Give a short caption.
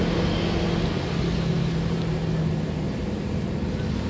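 Steady low droning background hum, even in level throughout.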